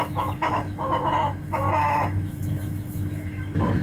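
Hens clucking softly in a few short calls, the clearest about two seconds in.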